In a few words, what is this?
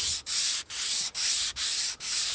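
sandpaper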